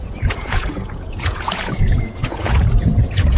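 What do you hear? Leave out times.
Kayak paddle strokes in calm lake water.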